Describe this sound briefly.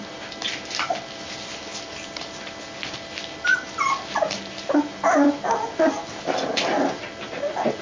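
Two-week-old Border Collie puppies whimpering: short, high squeaks that fall in pitch, coming in several scattered bouts.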